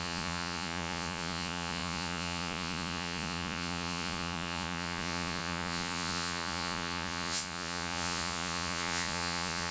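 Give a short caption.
Heavy diesel truck engine running steadily under a constant hiss of water spray.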